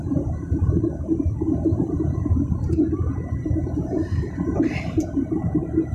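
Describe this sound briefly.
Steady rushing cabin noise of a Boeing 737 climbing after takeoff: jet engines and airflow heard through the fuselage.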